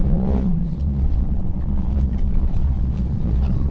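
Dodge Charger Hellcat's supercharged V8 heard from inside the cabin while driving: a steady low drone that rises briefly in pitch about half a second in, over road noise.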